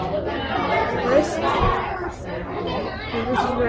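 Background chatter of many people talking at once, with no single voice standing out.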